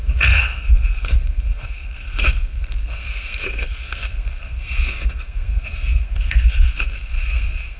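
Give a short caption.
A snow shovel scraping and digging in fluffy snow.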